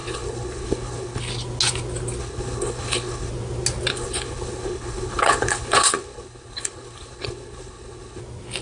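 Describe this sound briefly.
Old clear slime squeezed and pressed by hand around squishy toys in a plastic tub, giving scattered sticky pops and crackles.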